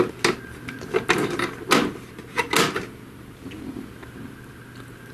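Plastic clicks and snaps of the HP DeskJet 2130's underside paper-path cover being unlatched and lifted off by hand. About eight sharp clicks come in the first three seconds, the loudest about two seconds in and near three seconds, then only softer handling.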